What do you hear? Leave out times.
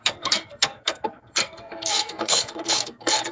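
Hand ratchet wrench clicking as it is worked back and forth on a brake caliper bolt.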